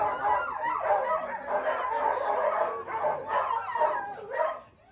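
Several sled dogs barking and howling together in a dog yard, their calls overlapping, dying down near the end.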